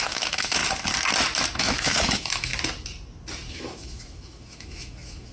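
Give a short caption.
Foil wrapper of a Prizm football card pack being torn open and crinkled by hand.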